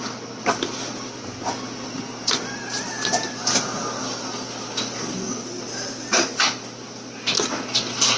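Scattered plastic clicks and knocks from a Play-Doh pasta-maker toy being handled, its orange handle worked near the end, over a steady low hum. Two sharp knocks come about six seconds in and another, the loudest, near the end.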